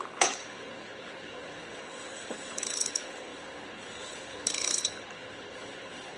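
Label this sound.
ratchet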